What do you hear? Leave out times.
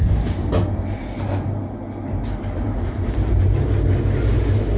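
A 2011-built passenger lift running, a steady low hum with a few clicks.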